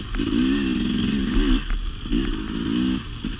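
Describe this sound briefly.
2017 KTM 250 XC-W two-stroke single-cylinder dirt bike engine being ridden hard, revving up and dropping off in quick repeated surges. Clattering knocks are mixed in along the way.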